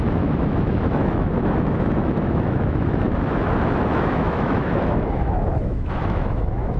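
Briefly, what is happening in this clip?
Wind buffeting the microphone of a pole-mounted action camera carried by a parasailer.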